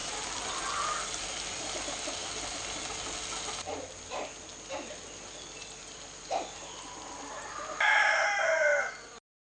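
A steady hiss with a few soft taps, then a loud animal call about a second and a half long near the end, falling in pitch as it ends. The audio cuts off just after.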